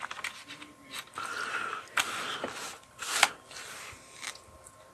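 Plastic Blu-ray cases handled and set against a laptop lid: light clicks, taps and scrapes, with a short squeak of plastic sliding about one and a half seconds in and a sharper click about three and a half seconds in.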